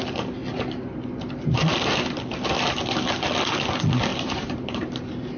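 Plastic bag of shredded cheese crinkling as a hand works in it. The crackle is faint at first, then dense from about two seconds in until about five seconds in.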